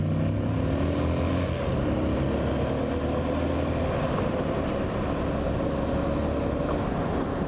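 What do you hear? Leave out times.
Hawk 250 motorcycle's engine pulling away from a stop and accelerating.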